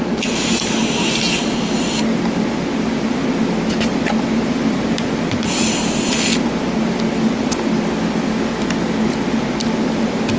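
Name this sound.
card reader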